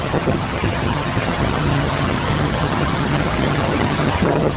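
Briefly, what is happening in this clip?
Storm wind and heavy driving rain as a steady loud noise, with wind buffeting the microphone. There are a few brief louder bursts.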